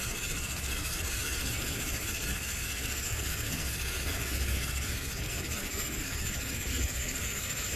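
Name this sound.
3D pen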